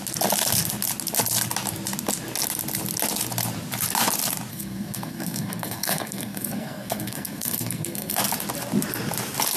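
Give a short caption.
Plastic shrink wrap being torn and crinkled off a plastic DVD case.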